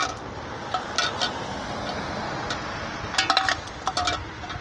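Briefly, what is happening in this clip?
An aluminium drink can kicked along a concrete sidewalk, giving a sharp metallic clink and clatter with each kick and rattling as it skids.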